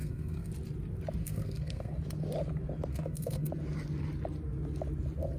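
Dry potting soil crumbling and crackling as fingers break it off a succulent's root ball, with many small irregular ticks and rustles over a steady low hum.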